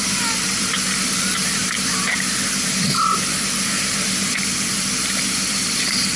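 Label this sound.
animal call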